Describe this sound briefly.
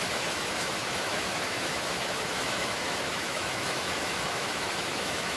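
Steady heavy rain falling.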